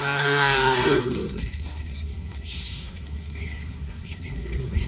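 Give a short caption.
Cattle mooing.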